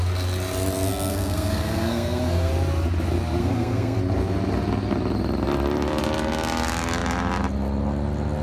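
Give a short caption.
Several cars' engines, rally cars among them, driving one after another down a hairpin descent.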